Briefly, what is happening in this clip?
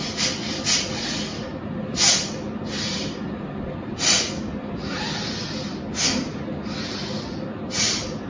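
A woman doing rapid yogic breathing (jalad shvasan), with forceful exhalations through the nose as hissing puffs.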